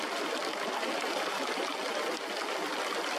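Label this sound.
birds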